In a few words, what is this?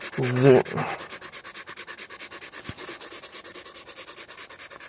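marker on paper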